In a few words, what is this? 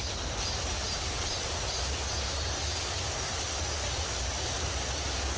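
stream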